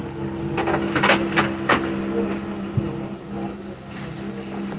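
Clear plastic saree boxes being handled, giving a few sharp clicks and crackles about a second in, the loudest near the two-second mark, over a steady low hum.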